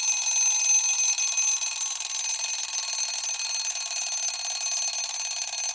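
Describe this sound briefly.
Homemade electric bell buzzing steadily: a coil-on-bolt electromagnet pulls the iron-tipped lever, which breaks its own contact and springs back again and again, rattling against a metal bottle-cap gong. It starts a moment after being switched on and keeps going without a break.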